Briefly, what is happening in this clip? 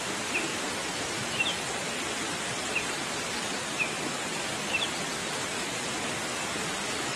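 Whitewater cascade in a rocky gorge, a steady rushing of water.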